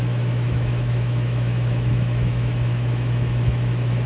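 Steady low hum with an even background hiss; one faint tick a little before the end.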